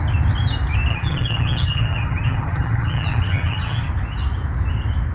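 Small songbirds chirping and twittering, a run of quick high chirps, over a steady low background rumble.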